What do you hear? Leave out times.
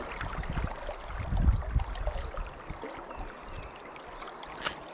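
Steady rush of river current flowing around the wading angler.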